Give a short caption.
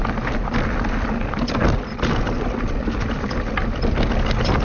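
Mountain bike riding a rough trail: tyres rolling and crunching over dirt and stones, with the bike rattling and clattering continuously and wind buffeting the microphone.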